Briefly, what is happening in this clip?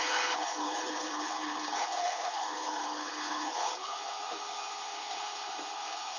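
Table saw ripping a walnut board.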